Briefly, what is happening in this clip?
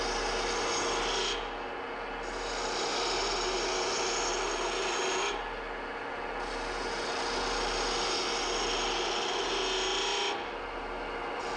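A detail gouge cutting a spinning wooden spindle on a wood lathe: a continuous shearing hiss of the edge peeling off shavings, over the steady hum of the lathe.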